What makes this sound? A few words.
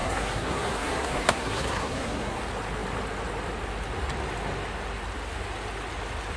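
ocean waves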